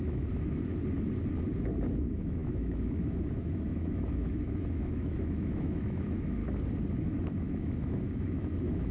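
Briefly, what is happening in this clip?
Sightseeing train running along the line, heard from the passenger car: a steady rumble of wheels on rails, with a few faint knocks.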